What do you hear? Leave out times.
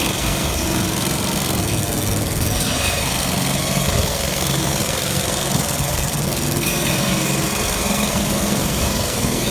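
Motor vehicle engines running in street traffic, with a low engine drone that shifts in pitch.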